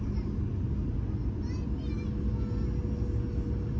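Steady cabin noise of a Boeing 737 airliner descending on approach: a loud rush of engines and airflow with a low steady hum, and a second, higher hum that comes in about two seconds in.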